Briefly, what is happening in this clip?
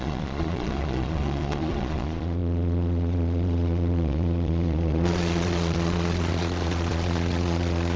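Clipped-wing Piper Cub's piston engine running at takeoff power through the takeoff roll and climb-out, with rumble and wind noise heard from the cockpit.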